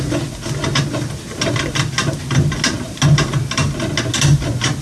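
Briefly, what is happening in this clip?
Phillips screwdriver backing out the long screws of a Delta tub faucet's chrome trim plate: scattered small metal clicks and scrapes.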